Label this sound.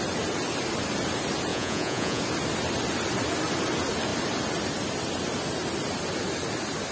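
waterfall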